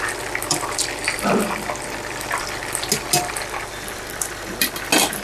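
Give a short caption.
Meatballs frying in shallow oil in a pan, a faint sizzle, with a few light clicks and knocks of tongs against the pan as they are turned.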